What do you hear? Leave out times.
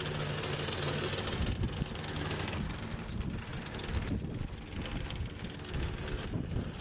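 Self-propelled lawn mower's small engine running steadily.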